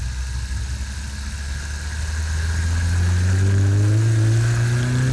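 VW 1.8T turbocharged four-cylinder engine heard through a knock sensor on its cylinder head, accelerating under load in second gear: steady at first, then rising in pitch and getting louder from about halfway in as the revs climb. The owner reads this signal as showing a little knock at low revs under high load, and possibly a slightly loose chain tensioner.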